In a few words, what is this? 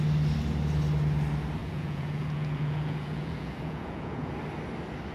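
vehicle engine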